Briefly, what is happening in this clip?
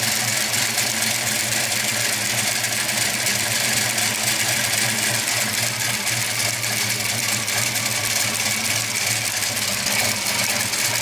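V8 engine idling steadily with its valve cover off, the roller rocker arms and valvetrain chattering with a fast, even ticking over the engine's note. The owner thinks the rockers chatter too much.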